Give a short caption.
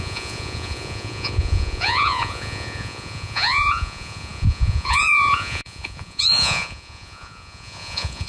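Newborn kitten mewing.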